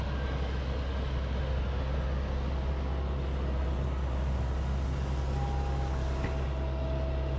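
Kubota combine harvester's diesel engine and machinery running at a steady pace, a constant low hum.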